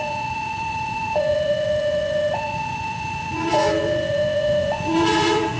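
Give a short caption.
A level-crossing warning alarm rings in an alternating two-note pattern.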